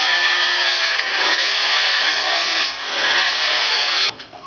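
Angle grinder grinding steel, running steadily with a short dip about three seconds in, then stopping shortly before the end, followed by a few light knocks.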